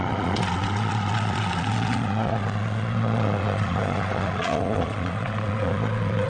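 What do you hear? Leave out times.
Hydraulic excavator's diesel engine running steadily, with about a dozen sharp cracks of wood snapping and splintering at irregular intervals as the machine breaks through trees or roots.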